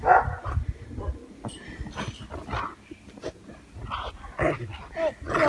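Rottweiler barking in short, scattered barks while it jumps at a person in play; the barks get louder near the end.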